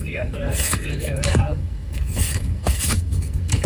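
Weiss Schwarz trading cards handled in the hand, a few faint, irregular clicks and slides as one card is moved behind another.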